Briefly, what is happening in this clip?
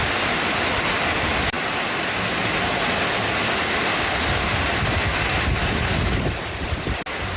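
Heavy rain falling in a steady hiss, driven by strong wind.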